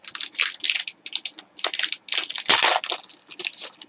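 Foil trading-card pack wrapper crinkling and tearing as it is ripped open by hand: a quick run of rustles and crackles, with one loud sharp tear a little under three seconds in.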